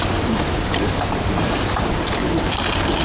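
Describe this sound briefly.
Papers being handled and shuffled on a table of press microphones, with scattered clicks and knocks, over a steady low hum.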